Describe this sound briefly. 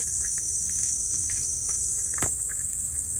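Cat eating from its bowl: faint, scattered small clicks of chewing and licking over a steady high-pitched hiss.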